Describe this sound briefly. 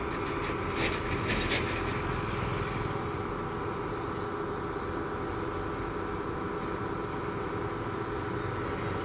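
Steady machine hum made of several fixed tones, from the power station's machinery, over water rushing out beneath the building.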